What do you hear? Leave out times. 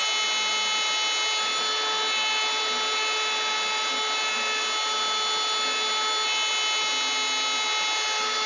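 DIY CNC router engraving lettering into a wooden board: the router spindle runs with a loud, steady high-pitched whine over the constant hiss of the bit cutting the wood.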